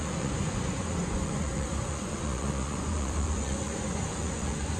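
Steady outdoor street ambience: insects buzzing continuously at a high pitch over a low, constant rumble of traffic.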